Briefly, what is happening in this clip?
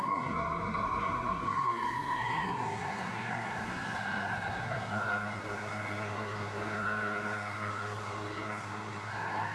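Siren wailing.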